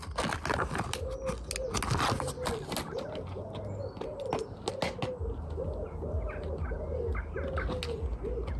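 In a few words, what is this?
plastic tub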